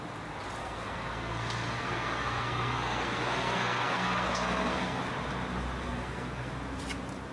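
A vehicle passing by, its sound swelling to a peak about halfway through and then fading, over a steady low hum, with a few light clicks.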